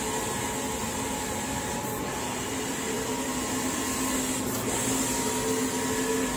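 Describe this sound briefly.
Wide-format eco-solvent inkjet printer running while printing: a steady hum of its fans and motors.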